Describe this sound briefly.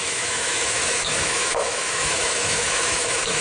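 Chopped leeks, celery and carrots sizzling steadily in hot oil in a soup pot as they are stirred, with a couple of light knocks.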